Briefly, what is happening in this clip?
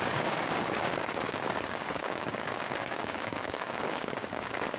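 Rain pattering on the fly of a North Face Triarch backpacking tent, heard from inside, with gusts of wind.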